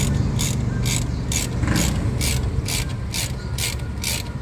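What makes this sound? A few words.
ratchet wrench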